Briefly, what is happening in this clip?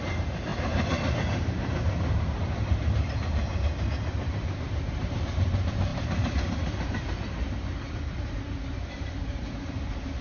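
Double-stack container cars of a BNSF freight train rolling past: a steady low rumble with wheels clattering over the rails.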